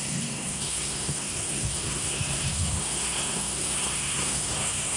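Aerosol spray paint hissing steadily from the can, getting louder about a second in, then cutting off suddenly near the end.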